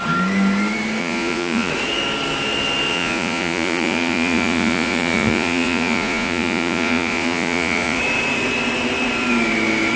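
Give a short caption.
Upright vacuum cleaner working over carpet. It opens with a hiss of air, dips briefly.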